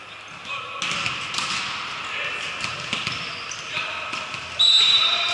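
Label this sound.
whistle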